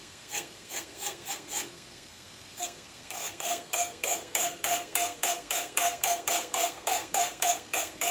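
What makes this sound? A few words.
spray bottle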